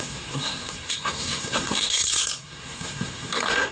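Metal parts clinking and clattering in three short bursts as the crankcase cover of a 2hp Briggs & Stratton engine is worked off and loose internal parts shift. The camshaft and cam followers come loose inside.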